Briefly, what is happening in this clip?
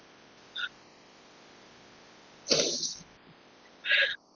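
Four short, faint breathy vocal sounds from a person.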